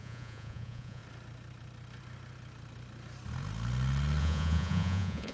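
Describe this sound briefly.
VW T3 Transporter Syncro's 2.5 TDI diesel engine at low revs while the van crawls over rocks.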